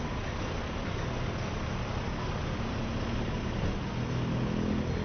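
Steady road traffic noise with a vehicle engine hum that grows stronger and slightly louder in the second half.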